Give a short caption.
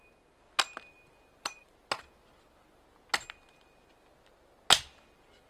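Russian axe chopping through thin branches: about a dozen sharp, irregularly spaced chops.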